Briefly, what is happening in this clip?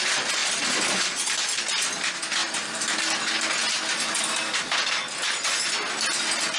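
Metal pre-shredder tearing up scrap metal: a dense, continuous clatter and clinking of metal pieces over a steady machine hum.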